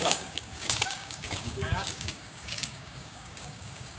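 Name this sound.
unloading sacks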